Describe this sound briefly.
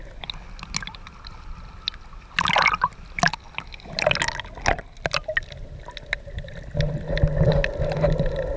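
Muffled underwater sound of shallow sea water heard through a submerged action camera.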